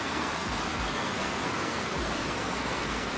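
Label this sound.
stream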